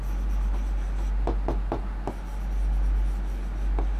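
Handwriting on a board: a few short, scratchy writing strokes come about one and a half to two and a half seconds in. Under them runs a steady low hum.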